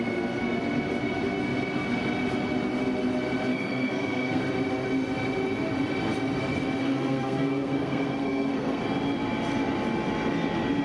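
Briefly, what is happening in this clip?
Sapsan (Siemens Velaro RUS) electric high-speed train at close range: a steady hum and hiss from its electrical and cooling equipment, with several steady whining tones.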